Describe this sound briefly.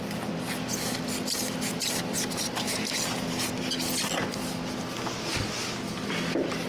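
Hobby knife blade slicing and scraping through closed-cell Minicell foam in short scratchy strokes, over a steady low hum.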